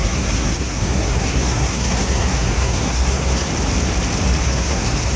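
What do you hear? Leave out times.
Heavy rain pouring steadily onto wet paving, a continuous even hiss of drops splashing on the ground.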